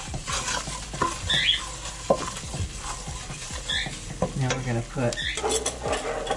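Wooden spoon stirring and scraping a sizzling butter-and-flour roux in a stainless steel stockpot, the roux cooking on high heat.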